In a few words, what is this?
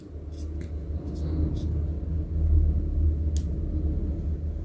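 pry tool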